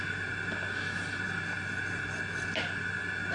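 A knife blade clicking once, sharply, against a plastic cutting board about two and a half seconds in while tomatoes are trimmed, with a few fainter knocks; a steady hum runs underneath.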